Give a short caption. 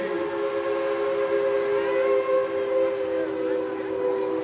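Steam locomotive whistle held in one long, steady three-note chord, over the running noise of the train.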